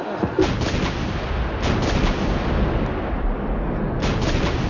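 Loud, distorted crowd noise from a packed arena, with three quick clusters of sharp cracks spread through it.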